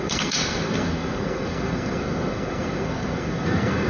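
Metal elevator call button pressed: two quick clicks about half a second in, over a steady low hum.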